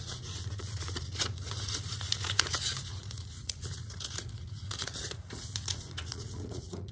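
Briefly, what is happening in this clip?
Origami paper rustling and crinkling in the hands as its flaps are folded, tucked into the pocket of a corner bookmark and creased flat, with a stream of irregular small crackles.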